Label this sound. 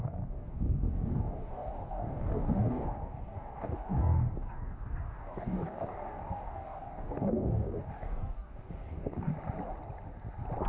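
underwater water noise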